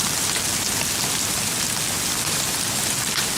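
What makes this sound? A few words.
snowfall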